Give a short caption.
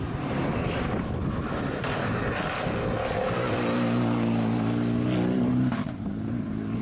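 Rally cars at full speed on a tarmac stage, one after another, engines revving hard.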